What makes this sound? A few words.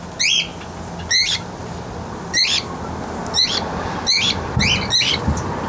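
parrot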